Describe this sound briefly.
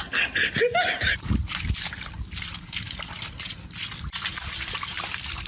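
Dog digging and pawing in wet mud, with sloshing and splattering.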